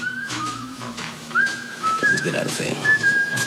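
A faint whistled tune of held notes that step between a few pitches.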